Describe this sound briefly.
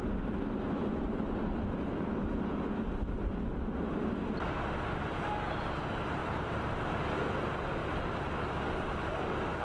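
Steady rumble of idling emergency vehicles and road noise.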